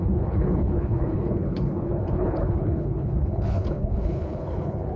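Scattered light clicks and taps of hands handling parts and wiring connectors in a diesel engine bay, over a steady low background rumble.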